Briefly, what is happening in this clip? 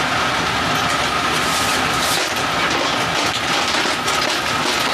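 Sleeper express train running, heard from inside the carriage at the gangway as a steady rumble and hiss.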